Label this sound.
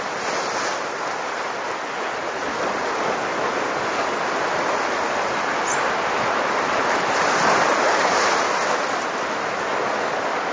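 sea waves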